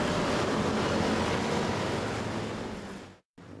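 Street traffic: motor scooters and cars passing close by, making a steady rush of noise. It fades and cuts off briefly about three and a half seconds in, then returns more quietly.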